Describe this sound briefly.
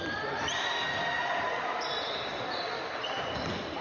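Basketball game on a gym's hardwood court: sneakers squeaking, a ball bouncing and players calling out.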